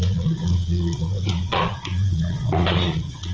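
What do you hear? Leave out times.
Cumin, bay leaf, dried red chillies and asafoetida sizzling in hot oil in a kadhai during tempering.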